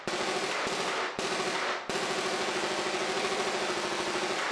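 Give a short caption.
Airsoft M60 with an HPA-powered Daytona gas-blowback kit firing full-auto, a loud rapid rattle of the bolt cycling.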